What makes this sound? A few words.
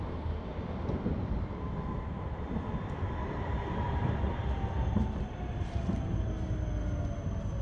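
tram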